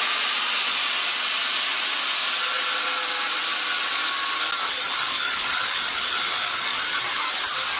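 Angle grinder with a cut-off disc running at speed and cutting into a bicycle bottom bracket shell clamped in a vise: a steady, high hiss of the disc grinding through metal.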